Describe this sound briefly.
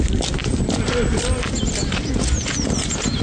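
Footsteps of people walking on brick paving.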